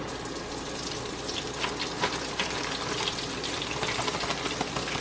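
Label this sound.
frying chicken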